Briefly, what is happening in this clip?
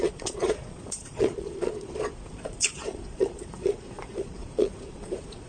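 A person chewing soft food eaten from a bowl with a metal spoon.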